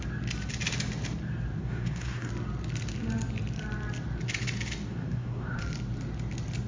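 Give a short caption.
Metal watch bracelet with a hidden deployant clasp being shaken and flexed by hand: the links clink and rattle in short bursts, with sharp clicks as the clasp snaps open. The clasp will not stay latched because its small gripping tabs do not protrude far enough.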